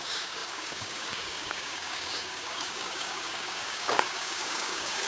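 Small mountain creek running over rocks: a steady rush of water, heard at the mouth of a curved steel tunnel built over the stream, which is thought to amplify the creek's sound. A brief short knock about four seconds in.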